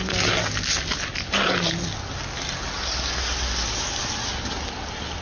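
Outdoor street noise: a steady low rumble of traffic with wind on the microphone. In the first two seconds there is a louder pitched sound with a few sharp clicks.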